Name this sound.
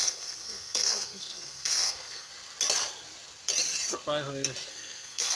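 stirring spatula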